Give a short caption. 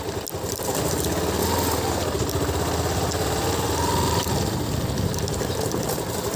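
Small motorcycle engine running at low revs as the bike rolls slowly, with scattered crackles from the tyres on gravel.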